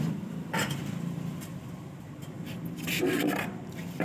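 Stainless steel utensils knocking and clattering as they are handled and set down: a clink under a second in, a rattle of metal about three seconds in, and the loudest clatter near the end.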